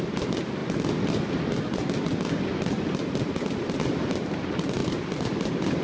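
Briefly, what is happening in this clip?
Fireworks going off in a dense, continuous stream of crackles and pops, without a pause.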